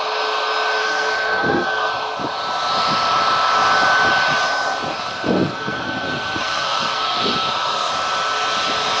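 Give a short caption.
Boeing 737 MAX 8's CFM LEAP-1B turbofan engines running at taxi power: a steady jet whine with two high tones over a broad rush, gently swelling and fading as the airliner taxis.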